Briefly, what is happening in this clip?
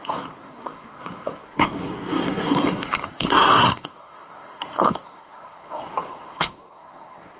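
Close-miked chewing of a mouthful of chocolate sponge cake with cream, full of small mouth clicks.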